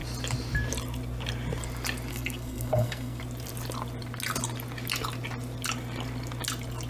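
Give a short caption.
Close-miked wet chewing and lip-smacking of two people eating hot chicken wings and pizza: a continuous run of short, sticky mouth clicks and smacks over a steady low hum.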